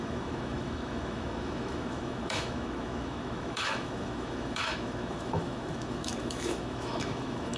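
Close-up eating and food-handling sounds: a sharp click about two and a half seconds in, then two short crackles about a second apart, followed by a few faint clicks and smacks.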